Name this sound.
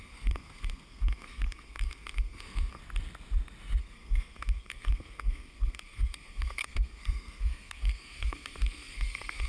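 footsteps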